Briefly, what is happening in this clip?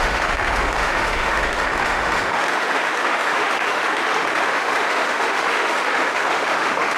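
Theatre audience applauding steadily at a curtain call, a dense wash of many hands clapping.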